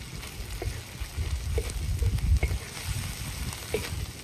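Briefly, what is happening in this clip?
Food sizzling as it fries in a pan, with many short clicks and taps throughout, typical of stirring.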